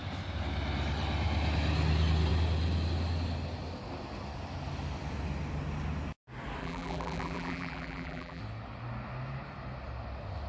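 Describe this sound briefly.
Heavy articulated lorries driving past one at a time, with diesel engine drone and road noise, in three passes that each cut off abruptly.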